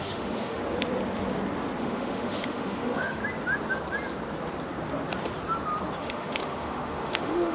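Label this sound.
songbird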